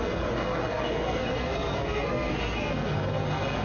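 Indistinct voices murmuring over a steady low rumble and hiss.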